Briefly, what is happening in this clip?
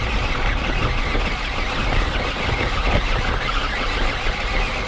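Onboard sound of a radio-controlled car being driven over gravel and grass: the motor and drivetrain whine, rising and falling with speed, over the crunch and rumble of the tyres.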